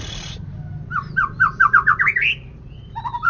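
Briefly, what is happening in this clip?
White-rumped shama (murai batu) singing: several phrases of fast rising notes.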